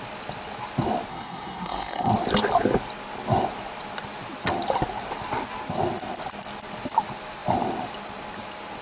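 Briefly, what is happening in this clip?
Underwater water noise and sloshing from a swimmer's movements, with three short runs of rapid, evenly spaced clicks from sperm whales, about five to seven clicks each.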